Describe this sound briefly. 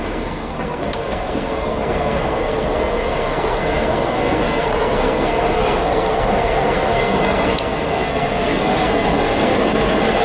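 DB Schenker Class 66 diesel-electric locomotive, its EMD two-stroke V12 engine running as it moves slowly past.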